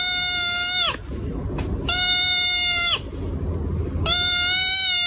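Tabby kitten meowing: three long, loud calls of about a second each, level in pitch and dropping at the end.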